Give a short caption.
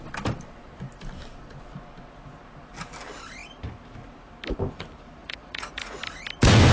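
Scattered light knocks and clicks.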